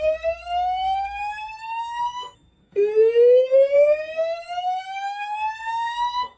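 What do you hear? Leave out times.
Fire alarm speaker on a Notifier voice-evacuation system sounding a slow whoop evacuation tone.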